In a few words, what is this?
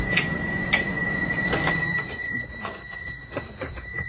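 warning buzzer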